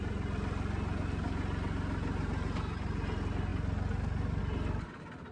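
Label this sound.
tractor engine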